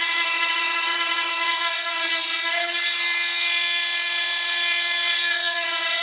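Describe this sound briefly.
Handheld oscillating (vibrating) saw running steadily as it cuts a gear door hatch out of a model jet's molded fuselage skin. It gives a loud, even buzzing hum whose upper tones shift slightly as the blade bites.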